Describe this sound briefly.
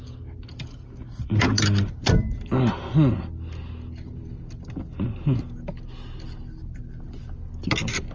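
Hand tools clinking on the steering-lock housing and shaft of a BMW E39 steering column: a screwdriver and a wrench work on the shaft and its retaining ring, making irregular metallic clicks, taps and scrapes.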